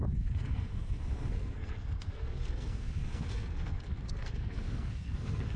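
Wind buffeting the microphone over the rumble of a downhill mountain bike's tyres on a dirt trail, with scattered clicks and rattles from the bike over bumps.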